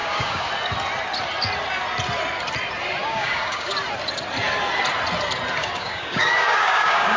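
Basketball dribbled on a hardwood court, its bounces knocking under steady crowd chatter. About six and a half seconds in, the crowd breaks into a sudden loud cheer for a made go-ahead three-pointer.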